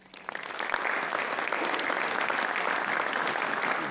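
Audience applauding: clapping starts about half a second in and quickly builds to a steady round of applause.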